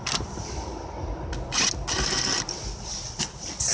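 A rubber intake coupler with a metal worm-drive hose clamp being handled and pushed onto an ATV's air intake tube: three sharp clicks and clinks spread through, over a low rustling.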